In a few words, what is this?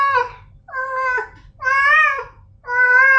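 cat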